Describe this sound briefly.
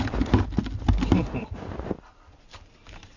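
Cat clawing a sisal-rope scratching post.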